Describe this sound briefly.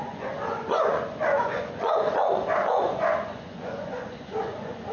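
Dogs barking in short clusters.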